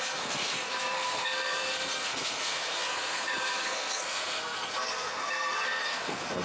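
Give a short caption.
Santa Fe 3751 steam locomotive rolling slowly past.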